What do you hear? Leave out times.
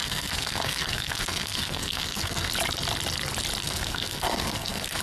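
A few small clicks over a quiet background.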